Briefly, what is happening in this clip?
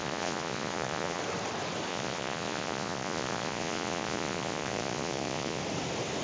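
Rushing water of a rocky forest stream pouring over a small cascade, a steady dense rush.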